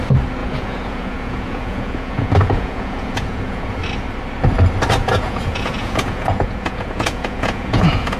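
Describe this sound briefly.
Cliq Tuning short shifter in a 1986 BMW E30 being moved and handled by hand as it is mocked up: a string of irregular clicks and knocks.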